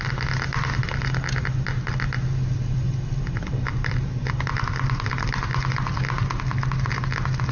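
Dry, mostly quartz sand trickling slowly from a foil tray into a graduated cylinder: faint rapid grain ticks and scratches in two runs, with a pause around two and a half to three and a half seconds in. A low steady hum lies underneath.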